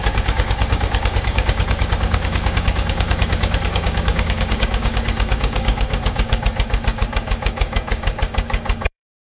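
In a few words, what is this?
tractor engine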